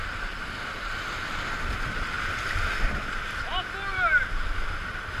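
Whitewater rapids rushing around an inflatable raft, heard from a camera on the raft, with low buffeting thumps throughout. A voice shouts briefly about three and a half seconds in.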